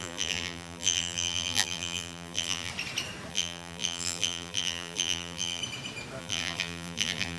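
Small birds chirping busily, a quick run of short high chirps and clicks that goes on throughout.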